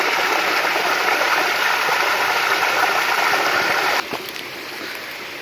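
Small waterfall splashing into a rock pool: a steady rush of falling water that cuts off suddenly about three and a half seconds in, leaving a fainter steady hiss.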